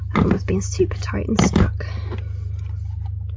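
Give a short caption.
Irregular sharp clicks and knocks of hard craft supplies being handled and set down on a desk while they are put away, over a steady low hum.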